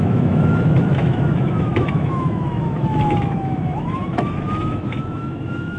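Police siren in wail mode: one tone that climbs to a peak and slides slowly back down, repeating about every five seconds. Under it runs the steady low rumble of a car's engine and tyres while driving.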